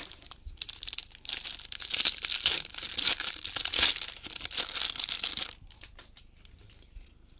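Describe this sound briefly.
Plastic trading card pack wrapper being torn open and crinkled in the hands.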